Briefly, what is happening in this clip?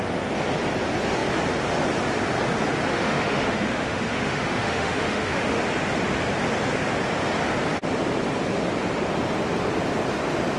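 Ocean surf breaking on a reef.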